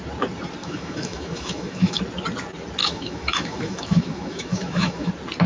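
Knife slicing through cooked chicken breast on a wooden cutting board, with faint scattered taps of the blade meeting the board; the sharpest taps come about two and a half seconds in and near the end.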